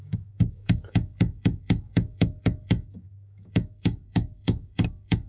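Hammer tapping a staple into a wooden floor joist to fasten an electrical wire, in quick light strikes of about four a second. There are two runs of strikes with a short pause near the middle.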